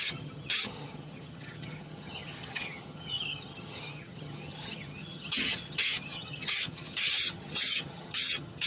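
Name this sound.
spray paint can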